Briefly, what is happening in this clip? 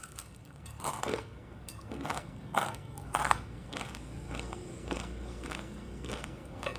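A loud crackling bite into a block of dry, uncooked instant noodles.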